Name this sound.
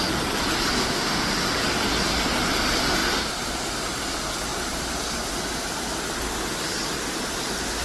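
stream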